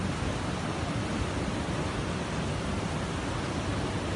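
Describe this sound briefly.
Steady rush of a mudflow: a fast torrent of muddy water carrying branches and debris.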